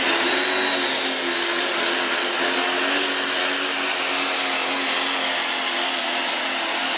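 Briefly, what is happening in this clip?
Super modified 4x4 diesel pulling truck running flat out under load as it drags the sled.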